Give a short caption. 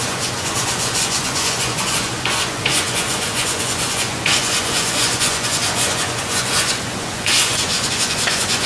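Stick of charcoal scratching and rubbing on drawing paper in short, irregular dabbing strokes as small trees are put in; faint.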